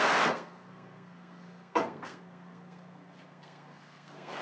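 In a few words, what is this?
pressure washer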